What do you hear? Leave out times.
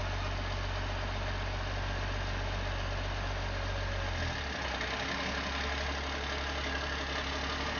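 12-valve Cummins 5.9-litre inline-six diesel, swapped into a Ford F-450, running at idle while the truck creeps forward under its own power.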